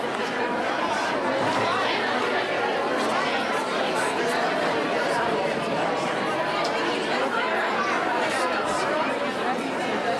Sherwood Elementary - Auditorium #1
Graduation night at an elementary school. Bedlam.